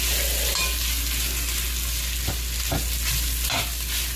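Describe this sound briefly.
Chicken strips frying on low heat in an enameled Dutch oven, a steady gentle sizzle, while a metal slotted spoon stirs them. Scattered clinks and scrapes of the spoon against the pot.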